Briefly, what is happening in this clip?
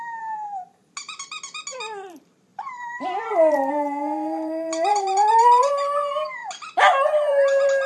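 West Highland white terrier howling along with a chihuahua howling from a laptop's speakers.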